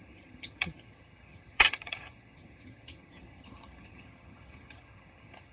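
Cutlery clinking against a plate during a meal: small scattered clicks, a sharp click about half a second in and one loud ringing clink about one and a half seconds in.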